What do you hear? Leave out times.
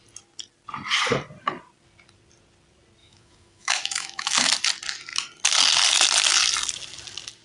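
A crisp paper dosa being torn and crushed by hand, crunching and crackling in several separate bursts.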